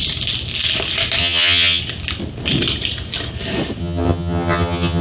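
Thin plastic wrapper crinkling and tearing as hands pick open a small toy packet, busiest in the first two seconds or so, then fainter and more scattered.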